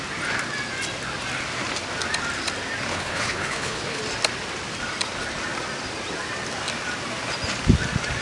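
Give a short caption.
Rural outdoor ambience with scattered bird calls and a few faint clicks.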